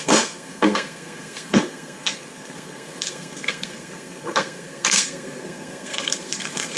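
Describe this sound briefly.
Small RC kit parts and parts bags being handled and sorted on a tabletop: a run of sharp clicks and light knocks.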